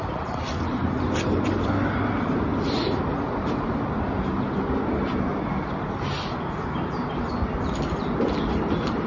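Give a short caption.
Sneakers landing on a wooden deck during jumping jacks and jump exercises.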